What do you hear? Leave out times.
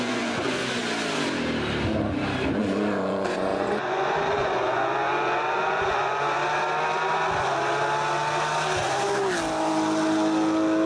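Porsche 991.2 GT3 Cup's 4.0-litre flat-six race engine at high revs, its pitch climbing through the gears and dropping sharply on downshifts and lift-offs, several times over.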